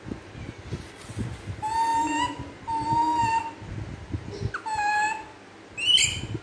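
Baby macaque calling with thin, drawn-out coos, three in a row about a second apart, then a short higher squeal near the end.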